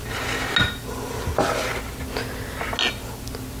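Glass Pyrex measuring cups being handled on a countertop: three light glass knocks, the sharpest about a second in with a brief ring.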